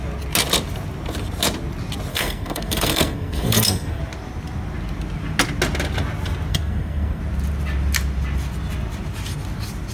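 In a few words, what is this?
printer cartridge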